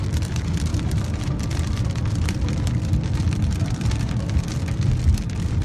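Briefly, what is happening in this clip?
Inside a car driving in rain: a steady low rumble of the engine and tyres on the wet road, with raindrops ticking on the windshield.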